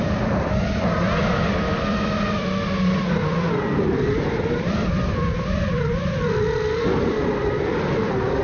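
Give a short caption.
iFlight Nazgul Evoque F5 HD 5-inch FPV quadcopter's brushless motors and propellers whining in flight, the pitch constantly wavering up and down as the throttle changes.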